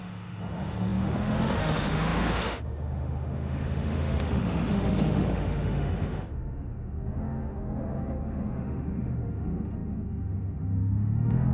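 Mercedes-AMG G 63's twin-turbo V8 engine running under load as the SUV drives over a dirt track. Near the start, tyres throw up gravel in a loud rushing spray. The engine note rises and falls with the revs, with the sound jumping at cuts in the footage.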